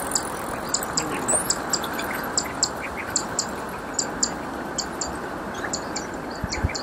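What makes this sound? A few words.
insect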